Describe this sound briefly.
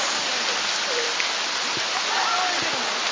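Heavy rain falling on the water of a pool, a steady even hiss, with faint voices murmuring underneath.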